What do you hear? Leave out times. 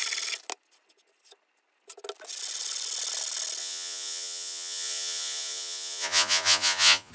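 Sanding on a trowel being restored: steady abrasive rubbing in two long stretches with a short break between them, after a run of scattered clicks and light knocks.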